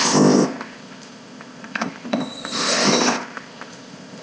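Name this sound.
cordless drill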